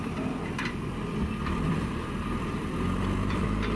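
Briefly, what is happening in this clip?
JCB backhoe loader's diesel engine working under load as it pushes and scoops soil, its pitch rising and falling with the throttle.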